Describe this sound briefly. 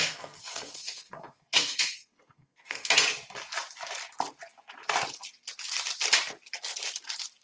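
Hands pulling an Upper Deck Black hockey card box from its case and tearing open its packaging.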